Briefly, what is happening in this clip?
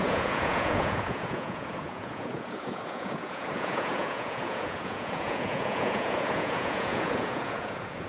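Sea waves breaking on the shore.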